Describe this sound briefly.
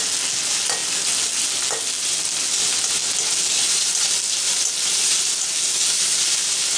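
Chopped onions sizzling steadily in hot oil in a metal wok.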